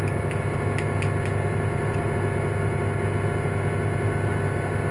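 Steady low hum and whir of a running machine, with a few faint clicks in the first second and a half.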